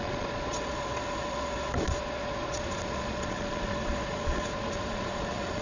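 Computer mouse clicking, a quick pair of sharp clicks about two seconds in and another at the very end, over a steady electrical hum.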